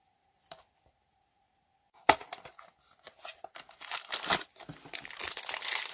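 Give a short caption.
Thin plastic blind-bag wrapper torn open and crumpled by hand.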